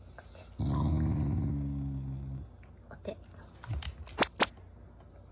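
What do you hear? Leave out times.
Black Shiba Inu growling in two long low rumbles.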